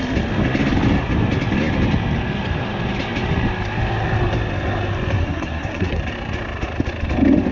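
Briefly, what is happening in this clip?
Two-stroke enduro dirt bike, a Husqvarna TE 300i, running under load along a trail, its revs rising and falling with the throttle.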